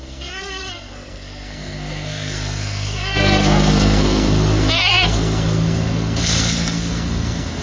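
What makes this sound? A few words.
animal calls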